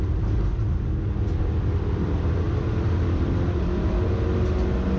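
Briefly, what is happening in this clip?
Dacia Logan race car's engine heard from inside the cockpit, rising and falling in pitch as it is revved up and shifted through the gears, over a heavy low rumble of road and tyre noise.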